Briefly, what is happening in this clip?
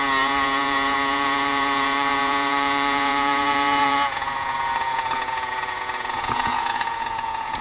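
A motorized bicycle's small two-stroke engine running hard under load, its pitch creeping slowly upward as the bike gains speed.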